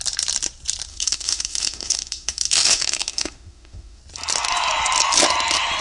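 Foil wrapper of a 2021 Topps Opening Day baseball card pack crinkling and crackling as it is handled. After a brief pause, about two-thirds of the way in, it gives way to a long continuous rip as the foil is torn open.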